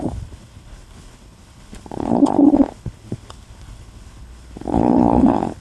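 Elderly sleeping domestic cat snoring loudly, three rasping snores about two and a half seconds apart, each lasting most of a second.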